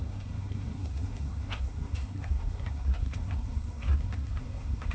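Scattered, irregular clicks of a computer keyboard and mouse as software is operated, over a steady low hum.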